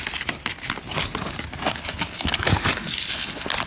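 Plastic blister pack of trading cards being pried and torn open by hand: irregular crinkling and tearing of the plastic shell and cardboard backing, with a sharp crackle near the end.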